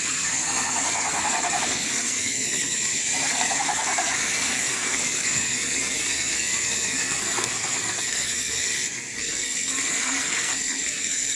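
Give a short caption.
Vehicle engines running steadily while a pickup truck pulls on a tow strap to drag a stuck SUV out.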